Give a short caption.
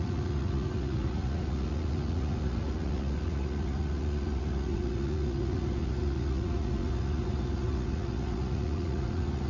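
Diesel engine of a Link-Belt 75RT rough-terrain crane running steadily while the crane holds and slowly lifts a suspended load. It is heard from inside the operator's cab, with a steady hum held above the engine's low rumble.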